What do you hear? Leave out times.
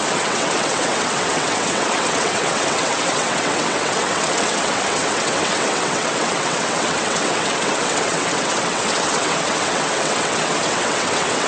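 Heavy rain falling steadily on a roof, a dense, even hiss that does not change.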